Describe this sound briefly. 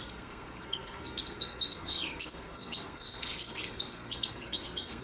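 Young European goldfinch singing.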